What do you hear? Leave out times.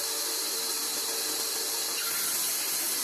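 Large old bandsaw running steadily while a scrap of wood is pushed through the blade: an unbroken hiss that swells slightly a few times.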